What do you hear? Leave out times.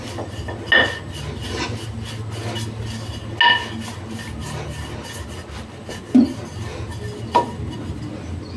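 Hard kitchen items, the rolling pin among them, knocking and clinking on a granite countertop while dough is rolled out.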